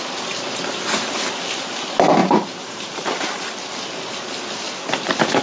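Heavy kraft-paper shopping bag crinkling and rustling as it is handled, with a loud crumple about two seconds in and a quick run of crackles near the end.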